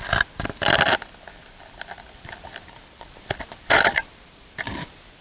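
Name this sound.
scraping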